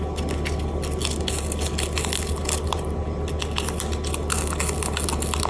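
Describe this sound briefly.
Hamster nibbling and chewing a crisp romaine lettuce rib: irregular runs of quick, fine crunching crackles, over a steady low hum.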